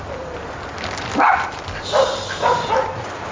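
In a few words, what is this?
dog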